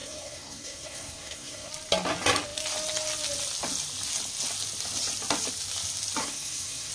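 Chopped onions sizzling as they fry in hot oil in a kadai. The sizzle grows louder about two and a half seconds in. A wooden spatula knocks and scrapes against the pan a few times as the onions are stirred.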